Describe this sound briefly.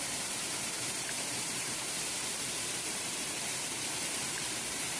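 Tall, narrow waterfall plunging down a rock cleft: a steady, unbroken rush of falling water.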